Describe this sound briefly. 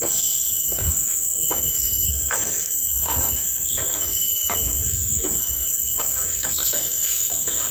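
Steady high-pitched drone of insects in tropical forest, with a hiker's regular footsteps on the trail underneath.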